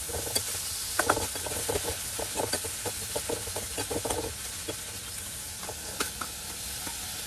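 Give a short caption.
Food sizzling in hot oil in a metal kadai, with a spoon clinking and scraping against the pan and plate.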